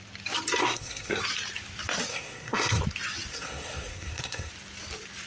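Footsteps and rustling leaves from walking through brush: a handful of short, uneven crunches and crackles with faint hiss between them.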